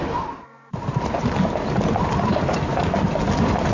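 Hooves of a horse pulling a cart clip-clopping at a steady pace, starting about a second in and growing louder as it approaches.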